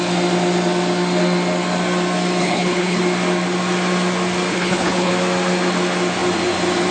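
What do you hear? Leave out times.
Electric random-orbit sander with a dust-extraction hose attached, running steadily on a wooden case top with a constant hum.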